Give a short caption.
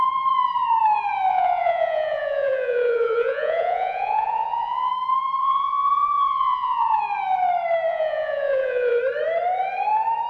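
Emergency vehicle siren in a slow wail.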